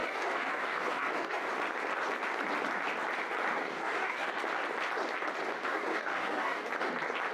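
An audience applauding: dense, sustained clapping from many hands.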